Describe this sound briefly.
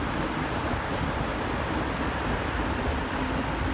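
Steady traffic noise inside a road tunnel: car and motorbike engines running and tyres on the road in slow traffic, with a steady low engine drone throughout.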